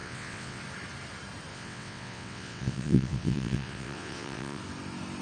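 Low, steady rumbling background noise, with a cluster of louder low thumps about two and a half seconds in and a faint steady hum in the last two seconds.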